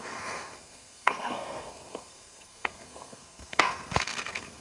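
Several sharp clicks and knocks with scraping and rustling between them, the loudest nearly four seconds in, as a cover is worked by hand into place on an electric garden shredder.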